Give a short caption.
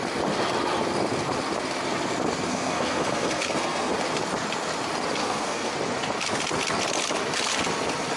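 Steady rush of wind and tyre noise from a bicycle being ridden.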